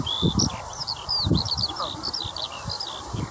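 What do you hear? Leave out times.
Small birds chirping, a steady stream of short high calls, many sliding downward.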